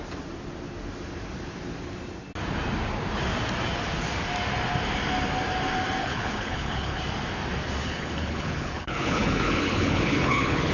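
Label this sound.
traffic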